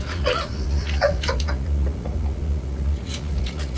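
A champagne cork pops out of the bottle with one sharp crack right at the start. After it come a few faint short squeaks and light clicks over a low steady hum.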